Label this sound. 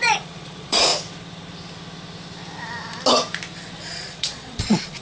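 toddler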